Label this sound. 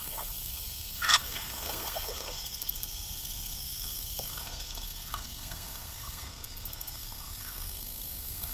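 water splashing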